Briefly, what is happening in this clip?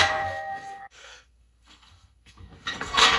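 Loaded barbell and iron weight plates clanking in a steel power rack during squats.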